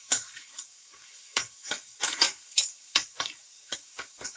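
Metal spoon stirring raw shrimp and mixed vegetables around a stainless steel frying pan: about fifteen quick scrapes and clinks against the pan, uneven in timing, over a faint steady sizzle.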